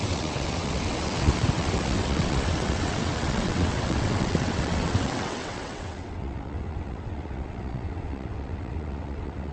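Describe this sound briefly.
Rushing water of the Niagara River rapids and the Horseshoe Falls, a steady loud wash of noise, with wind buffeting the microphone in gusts.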